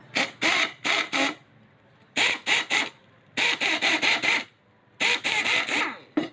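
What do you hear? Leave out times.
Metal being filed on a motorcycle camshaft as it is reshaped.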